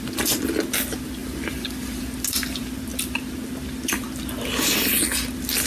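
Biting into and chewing boiled corn on the cob: scattered soft crunches and wet clicks of kernels coming off the cob, over a low steady hum.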